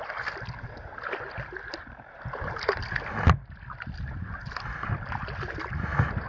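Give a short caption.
Kayak being paddled on calm lake water: paddle blades dipping and dripping, with water swishing and lapping along the hull.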